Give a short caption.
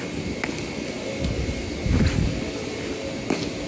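Outdoor yard ambience with wind buffeting the microphone in two low gusts, broken by a handful of sharp single pops of a baseball smacking into a leather glove.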